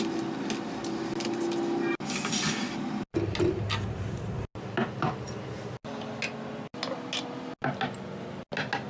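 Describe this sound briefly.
A series of light clicks, taps and knocks as household items are set down by hand: coffee capsules dropped into a bamboo drawer, a ceramic vase and a glass jar mug placed on a wooden shelf.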